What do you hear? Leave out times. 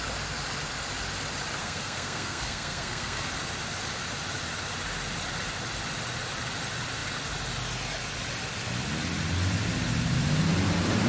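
A motor vehicle engine running over a steady low rumble.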